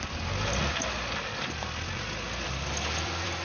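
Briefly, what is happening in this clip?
Pinzgauer off-road truck's engine working under load as it crawls through deep snow, with the wheels churning the snow.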